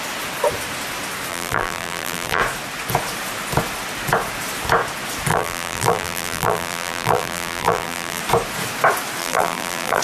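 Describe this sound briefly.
Kitchen knife cutting on a wooden chopping board.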